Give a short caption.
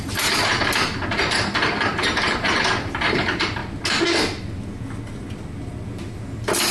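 Rattling and clicking from the metal stand and fittings of a medical resuscitator unit as it is handled.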